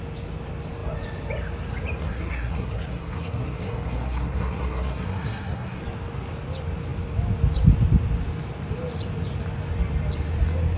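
Early-morning town ambience: a steady low rumble that swells louder about seven seconds in, with faint short high chirps scattered through it and a faint steady hum.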